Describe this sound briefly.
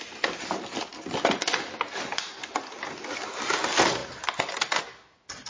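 Stiff clear plastic blister packaging and a cardboard toy box being handled and opened: spells of crinkling and crackling with sharp clicks, broken by short pauses.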